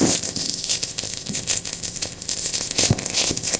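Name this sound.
paper wrapper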